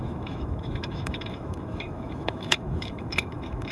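Light clicks and clinks of a compact survival shovel's handle sections being handled and fitted together, scattered irregularly with the sharpest click a little before three seconds in, over a steady background hiss.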